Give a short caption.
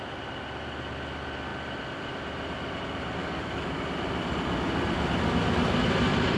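DR class 112 (V 100) diesel-hydraulic locomotive hauling a passenger train past at low speed.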